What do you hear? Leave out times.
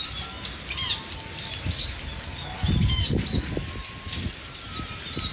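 Spice finches (scaly-breasted munias) giving many short, high chirps.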